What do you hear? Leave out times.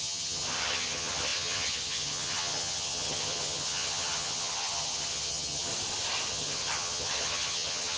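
High-pressure water spray hissing steadily as it is played over a car's front end and into its engine bay. The tone shifts a few times as the jet moves across different surfaces.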